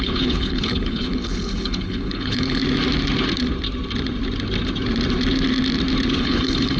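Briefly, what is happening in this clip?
Off-road racing vehicle's engine running under load, rising and falling in level.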